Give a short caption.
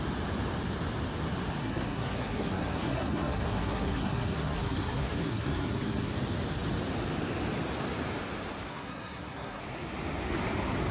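Ocean surf breaking and washing up the shore.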